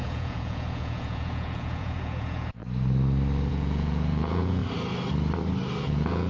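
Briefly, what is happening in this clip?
Volvo FH12 460's 12-litre straight-six diesel through a straight-pipe exhaust, run at idle and revved again and again in short blips, the pitch rising and falling with each rev.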